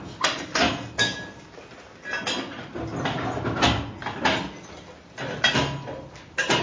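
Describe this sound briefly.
Metal harness and trace chains clanking and jingling, mixed with hoof thuds and shuffles on the barn floor, as a team of draft horses is hitched up: a long run of irregular knocks and rattles.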